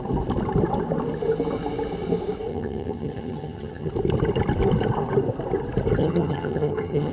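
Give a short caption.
Scuba diver breathing through a regulator underwater.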